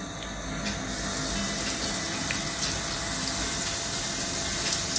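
A coated chicken strip frying in hot oil: a faint, steady sizzle that starts about a second in as the strip goes into the pan.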